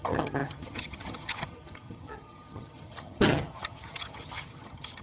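Driver's door of a 2013 Lincoln MKX shut once with a single solid thud about three seconds in, after some faint rustling.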